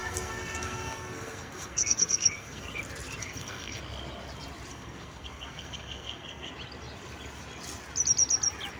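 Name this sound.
bird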